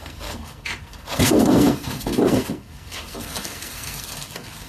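Foam packing block and plastic bag rubbing and creaking as a griddle is handled out of its packaging, loudest twice, about one and a half and two and a half seconds in.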